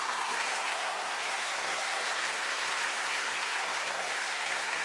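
Large theatre audience applauding, a dense, steady clapping that holds at the same level throughout.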